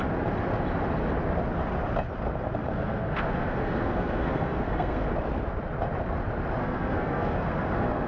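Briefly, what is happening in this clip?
Roller coaster ride heard from on board: a steady rush of wind and rumble of the train running along the track, with scattered sharp clacks.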